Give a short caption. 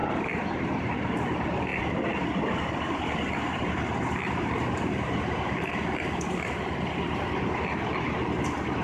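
Steady city-street noise of idling vehicles and traffic, with scattered faint clicks and knocks.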